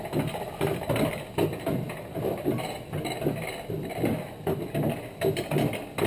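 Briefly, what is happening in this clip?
Rainforest bobsled sled running down its steel rail track.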